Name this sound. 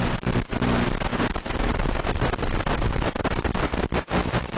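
radio static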